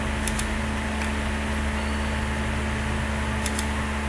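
Steady electrical hum with a hiss, like a fan or air conditioner running. Two quick double clicks of a computer mouse come about half a second in and again near the end.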